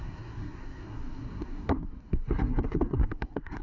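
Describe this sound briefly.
Off-road vehicle's engine running steadily.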